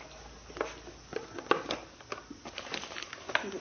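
A thin plastic bag crinkling as it is handled inside a plastic storage box, with a few light, irregular clicks of plastic.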